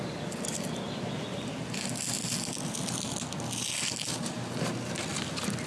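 Dry leaf litter and mulch rustling and crackling as something scrabbles through it, in two short bursts about two seconds in and again around four seconds in.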